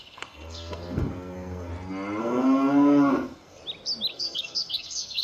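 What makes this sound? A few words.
jay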